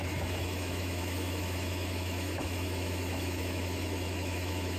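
Kärcher K3 Power Control electric pressure washer running with a steady hum, feeding water through the wash brush.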